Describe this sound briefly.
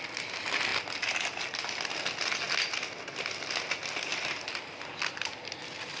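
Thin clear plastic packaging bag crinkling and crackling as it is handled and opened, with sheets of paper sliding against it.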